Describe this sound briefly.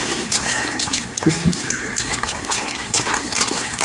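A baby slapping and splashing the water of a shallow inflatable paddling pool with both hands: an irregular run of small splashes and dripping water.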